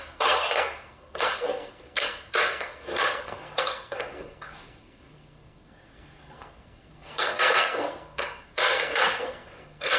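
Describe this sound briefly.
A metal wrench clicking and clinking against the bolts as they are tightened down on a weight bench's backrest.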